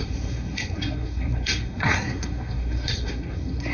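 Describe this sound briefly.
Close-up chewing of a soft, sticky caramel-cream candy with Oreo cookie pieces.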